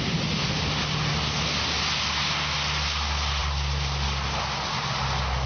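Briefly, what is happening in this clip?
Lockheed C-130 Hercules's four Allison T56 turboprop engines at takeoff power as it rolls down the runway and lifts off.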